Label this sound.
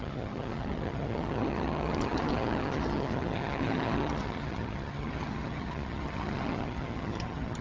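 sea waves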